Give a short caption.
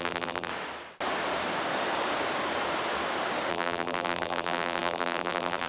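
Steady rushing of water, an even hiss with no distinct events.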